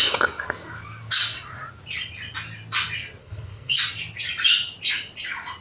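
A cut-open rubber stress ball and its sandy, slime-like filling squelching and squeaking as fingers squeeze and pull it apart: a rapid, irregular run of short squeaks.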